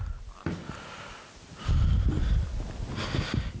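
Handling noise from working a goggle quick strap into the goggle's plastic outrigger close to the microphone: a low rumble that swells loudest in the middle, with a couple of light clicks, the last near the end as the strap snaps into place.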